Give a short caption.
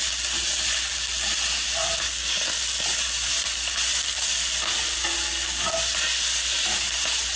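Food frying in a frying pan: a steady sizzle with scattered sharp crackles and pops.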